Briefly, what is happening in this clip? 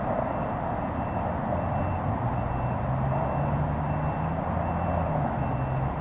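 Steady distant rumble of an approaching NJ Transit train led by an ALP-46 electric locomotive.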